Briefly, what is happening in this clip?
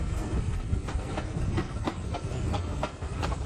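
BR Mk1 coach running at speed, its wheels clicking over rail joints over a steady rumble and rush of running noise, with wind buffeting the microphone held out of an open window.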